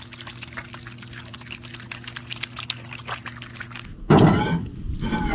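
Pet opossum chewing with open mouth, a quick irregular run of wet smacking clicks over a steady low electrical hum. About four seconds in, a sudden loud thunk cuts in, followed by a rougher, noisier stretch.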